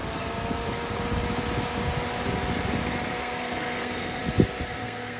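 A car driving along, heard from the car: steady road and engine noise with a faint, even whine. A single sharp knock comes a little before the end.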